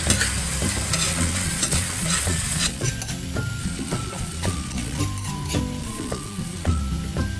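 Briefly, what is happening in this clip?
Canned sardines frying in oil in a pan, being mashed and stirred with a utensil: a steady sizzle with many short scraping clicks of the utensil against the pan.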